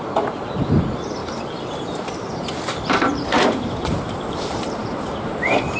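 A few light knocks and clatters of tools and timber being handled, the loudest two about three seconds in, over steady outdoor background noise. Short bird whistles sound at the start and again near the end.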